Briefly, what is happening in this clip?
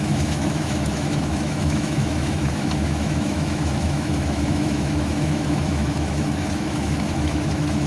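Steady low hum of a kitchen appliance fan, unchanging throughout, over napa cabbage sizzling and steaming in a hot wok as a spatula stirs it.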